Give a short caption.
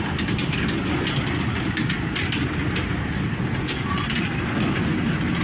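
Kiddie-ride mini train running on its track: a steady low rumble with frequent clicks and rattles from its wheels and the couplings between its cars.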